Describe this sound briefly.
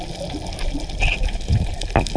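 Underwater sound picked up by an action camera's microphone: low rumbling water movement and bubbling, with several sharp clicks.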